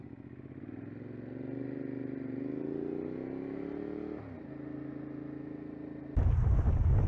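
Motorcycle engine pulling away, its pitch rising steadily for about four seconds, dropping at a gear change and then holding steady. Near the end it cuts abruptly to loud wind rumble on the microphone.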